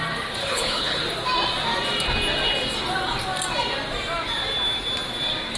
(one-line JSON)
{"title": "彰化車站, Taiwan - To the station platform", "date": "2017-01-31 19:18:00", "description": "walking in the Station, From the station hall to the platform", "latitude": "24.08", "longitude": "120.54", "altitude": "16", "timezone": "GMT+1"}